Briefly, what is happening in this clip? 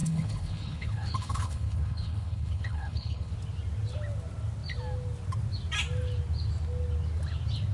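Northern bobwhite quail scratching and pecking through dry leaves and twigs, making scattered short rustles and scratches.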